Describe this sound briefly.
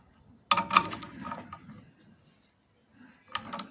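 Ratchet wrench clicking in short bursts, with pauses and metal clinks between, while bolting up the oil pump of a 1.3 Multijet diesel engine.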